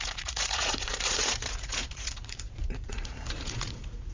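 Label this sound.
pack wrapper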